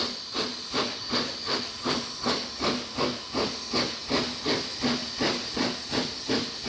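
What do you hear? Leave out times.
Steam locomotive working a train.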